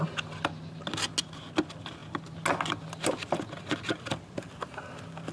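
Irregular light metallic clicks and clinks as parts are handled and fitted onto a throttle body by hand, the sharpest about two and a half seconds in.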